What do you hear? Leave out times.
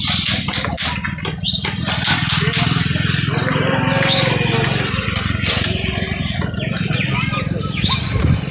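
Handling noise in the crown of a palmyra palm: a few sharp clicks early on.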